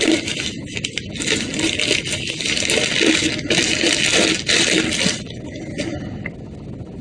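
Thin white wrapping paper crumpled and pulled off a pair of new wireless earphones, an irregular crinkling that stops a couple of seconds before the end.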